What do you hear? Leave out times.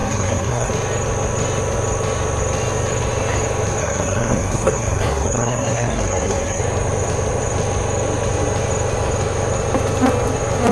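Steady chorus of night insects.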